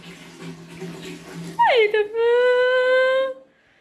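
A long drawn-out vocal call: it starts about two seconds in, falls sharply in pitch, then holds one steady note for about a second and a half before stopping, over a faint low hum.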